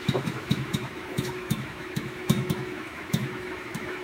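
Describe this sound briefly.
Pen or stylus tapping and ticking against an interactive whiteboard's surface as words are handwritten.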